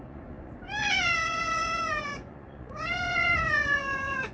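Domestic cat yelling at the person: two long, loud meows about a second and a half each, one after the other, each sliding slightly down in pitch at the end.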